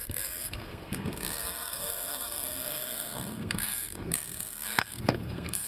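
Big-game fishing reel's drag clicking steadily as a hooked fish pulls line off, with a few sharper knocks near the end.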